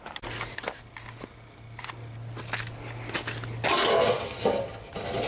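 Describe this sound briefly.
Lid of a rusty sheet-metal wall-mounted mailbox being opened and handled: a few light clicks.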